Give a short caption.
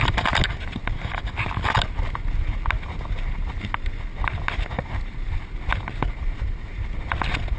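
Mountain bike rolling fast down a dirt singletrack: a steady low rumble of the tyres on the trail, with frequent sharp clicks and knocks at irregular intervals as the bike rattles over bumps and roots.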